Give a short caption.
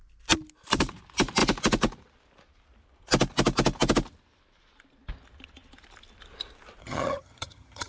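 Rifle fire in rapid bursts at close range.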